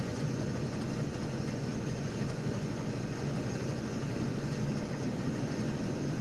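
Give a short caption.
Steady engine drone and road noise heard from inside a truck's cab while cruising on a highway.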